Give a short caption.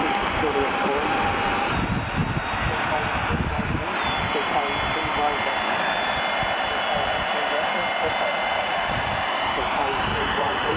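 Weak AM voice on the 160-metre band coming through the speaker of a National Panasonic transistor radio converted to 160 metres, half buried in steady hiss and static, with a thin whistling tone that glides in pitch now and then.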